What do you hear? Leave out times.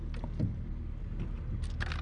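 A small boat's motor running steadily.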